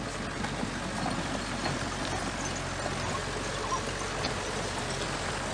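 Small bulldozer's engine running steadily, with faint clicks and clatter over the engine noise.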